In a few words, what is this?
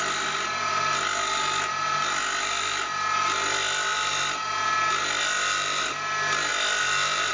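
bench grinder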